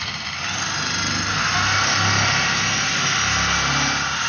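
Lake Country UDOS 51E electric polisher with a 1200-watt motor, running in its 12 mm random-orbit mode and working a foam pad with cleaner wax over car paint. It gets louder between a half and one and a half seconds in, then runs steadily.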